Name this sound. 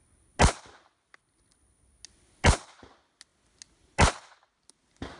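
pistol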